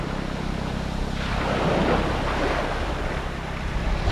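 Small waves washing onto a sandy beach, one wash swelling about two seconds in, with wind rumbling on the microphone.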